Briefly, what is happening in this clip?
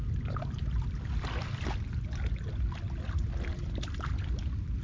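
Shallow water in a muddy ditch splashing and trickling.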